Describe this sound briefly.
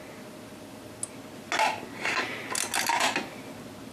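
A Simplex manual fire alarm pull station being worked by hand with its reset key: sharp plastic and metal clicks, a few faint single ticks.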